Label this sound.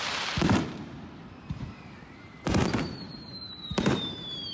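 fireworks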